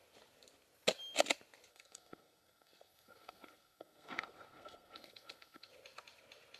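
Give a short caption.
Footsteps crunching and shuffling through dry leaf litter, with gear and clothing rustling and scattered sharp clicks and knocks.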